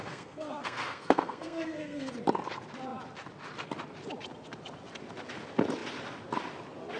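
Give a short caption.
A tennis rally on a clay court.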